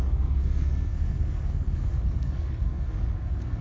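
Steady low rumble of a car driving, engine and road noise heard from inside the cabin.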